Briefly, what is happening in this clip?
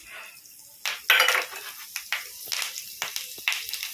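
Tempering in hot oil in a nonstick pan: dals and mustard seeds poured in crackle with scattered clicks.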